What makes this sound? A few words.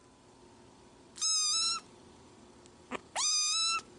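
kitten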